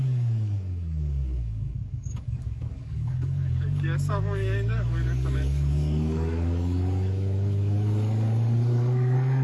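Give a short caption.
Fiat Uno 1.6R's naturally aspirated 1.6-litre four-cylinder, fitted with a 288 camshaft and a 4-into-1 header on a straight-through sport exhaust, heard from inside the cabin accelerating hard.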